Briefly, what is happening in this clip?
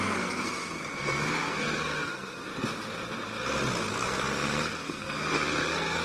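Belarus 510 tractor's diesel engine working a front loader, its pitch rising and falling again and again as the throttle is opened and eased while digging and lifting.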